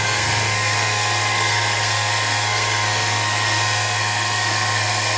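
Fadal 4020 CNC vertical machining center running with its spindle turning at a constant speed: a steady hum under a layer of fixed high whining tones that does not change.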